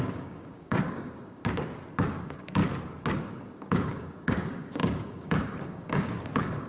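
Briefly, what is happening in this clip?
Basketball bouncing on a hardwood gym floor, dribbled and later bouncing loose.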